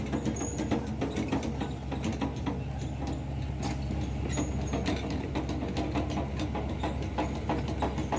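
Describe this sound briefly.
Heavy truck engine running with a steady low drone.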